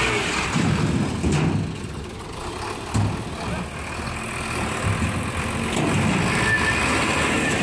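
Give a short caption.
Heavy truck diesel engine idling with a steady low hum.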